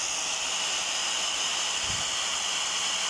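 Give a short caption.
INGCO angle grinder's disc grinding rust off a steel knife blade.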